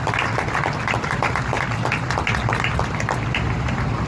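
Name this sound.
applause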